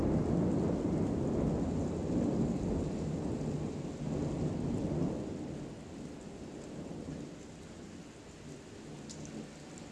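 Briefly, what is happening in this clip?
Thunder during steady rain.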